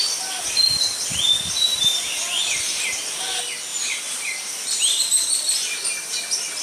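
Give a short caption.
Many small birds chirping and twittering over one another without pause, above a steady thin high-pitched hiss, with a few brief low rumbles.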